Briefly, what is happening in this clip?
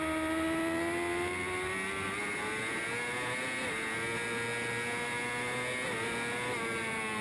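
Moto2 racing motorcycle's Honda CBR600RR inline-four engine at racing speed, heard from onboard. The engine note rises and falls through the gears.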